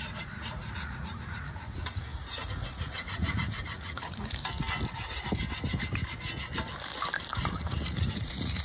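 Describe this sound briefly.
Battered chicken deep-frying in a pot of hot oil.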